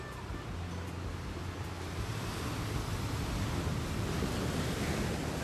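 Ocean surf rushing onto the beach, swelling louder about halfway through and easing off near the end.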